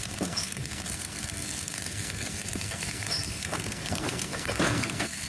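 Stick (shielded metal arc) welding: the electrode arc crackles and sputters steadily as a bead is run along a steel beam seam. A brief louder sound comes about five seconds in.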